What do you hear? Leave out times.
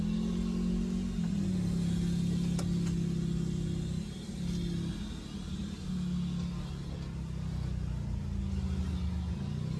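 Off-road 4x4's engine running under load.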